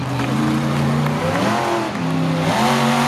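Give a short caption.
Monster truck engine revving as it drives across the dirt arena. The revs hold, climb, dip and climb again.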